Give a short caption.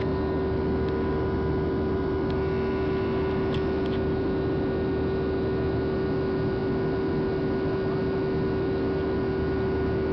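Airliner cabin noise during the climb after takeoff: the engines give a loud, steady drone with a strong constant hum running through it.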